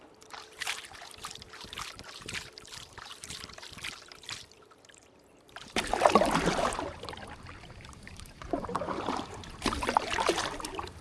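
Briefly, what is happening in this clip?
Kayak paddle strokes in calm water.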